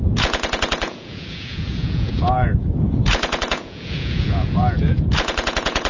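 Tripod-mounted machine gun firing three short bursts of rapid automatic fire, each under a second long.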